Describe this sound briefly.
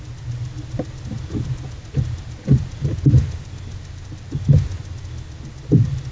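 Barn owl moving about in a wooden nest box.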